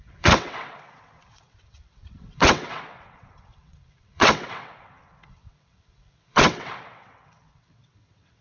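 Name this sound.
pistol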